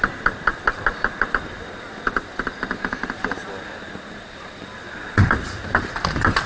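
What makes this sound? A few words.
table tennis ball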